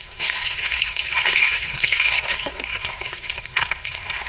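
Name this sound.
water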